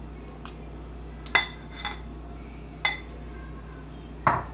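Kitchen utensils clinking: a metal slotted spatula knocking against dishes, four short ringing clinks spaced about a second apart over a steady low hum.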